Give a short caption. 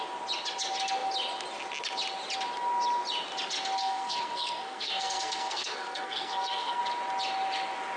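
Eurasian tree sparrows chirping: a run of short, quick chirps throughout, with a faint steady two-pitch tone sounding on and off beneath.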